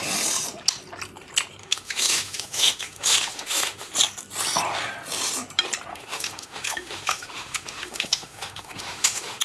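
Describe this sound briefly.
People slurping and chewing hot dry noodles (reganmian) in repeated wet bursts, with chopsticks clicking on dishes.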